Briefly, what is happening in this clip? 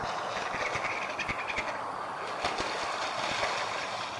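Outdoor ambience with a steady soft hiss.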